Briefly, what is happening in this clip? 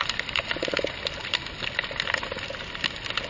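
Underwater reef crackle: a dense, irregular stream of sharp clicks and pops, the sound typical of snapping shrimp, with a few low muffled thumps here and there.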